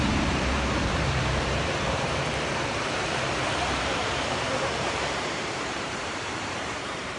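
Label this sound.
spillway water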